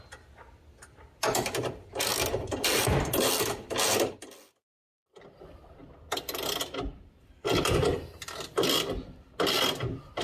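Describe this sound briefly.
Ratchet wrench clicking in repeated back-and-forth strokes as it loosens a bolt on a golf cart's roof strut, with a couple of short pauses between runs.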